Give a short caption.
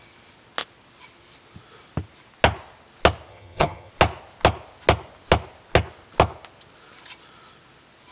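Wooden maul with a bark-covered log head striking the top of a wooden stake, driving it into the ground.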